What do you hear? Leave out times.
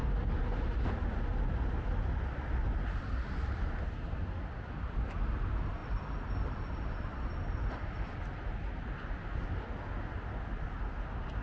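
Steady road traffic: cars passing in a constant wash of tyre and engine noise with a heavy low rumble.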